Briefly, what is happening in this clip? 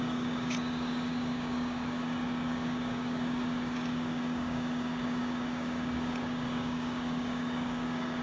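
A steady, low mechanical hum of running machinery.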